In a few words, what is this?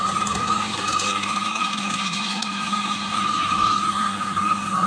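meat grinder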